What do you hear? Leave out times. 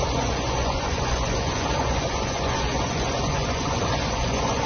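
Steady background hiss with a constant high-pitched whine.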